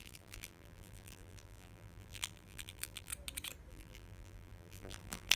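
Quick, light clicks and taps of a long-haired cat's claws and paws on a wooden floor, coming in clusters as it moves about and paws at a small toy ball, with the loudest tap near the end.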